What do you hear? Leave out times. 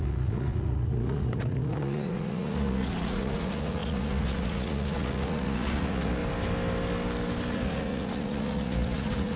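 Subaru's EJ20K turbocharged flat-four engine revving up and held at high revs as the car ploughs through deep snow, with a steady hiss of snow spray over the engine.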